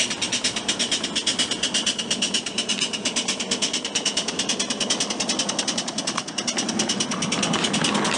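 Ride-on miniature locomotive running along 7¼-inch gauge track with a fast, even clatter of about ten beats a second. A sharp click comes near the end of that, and the clatter gives way to a rougher, steadier rolling noise.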